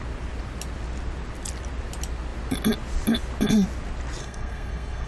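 A woman clearing her throat in three short bursts about two and a half seconds in, with faint computer mouse clicks around them.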